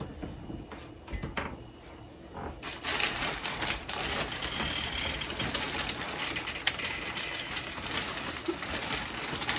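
Close rustling and crackling made of many rapid small clicks, starting about two and a half seconds in and stopping near the end, after a few separate clicks.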